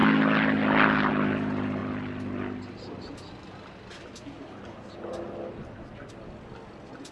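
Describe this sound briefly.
A P-51D Mustang's Packard V-1650 Merlin V-12 engine and propeller in flight overhead.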